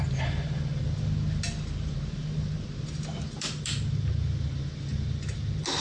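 Click-type torque wrench being pulled on a motorcycle swingarm pivot nut: a few sharp metallic clicks, the loudest about six seconds in as the wrench breaks over at its set 69 foot-pounds. A steady low hum runs underneath.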